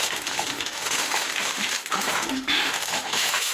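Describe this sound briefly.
Snack packets and wrappers crinkling and rustling as chips are handled and eaten, a dense run of small sharp crackles.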